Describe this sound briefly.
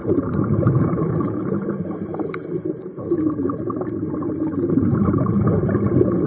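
Underwater sound through a camera housing: a scuba diver's regulator breathing.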